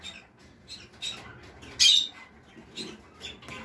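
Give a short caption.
Lovebirds chirping in many short, shrill, irregular bursts.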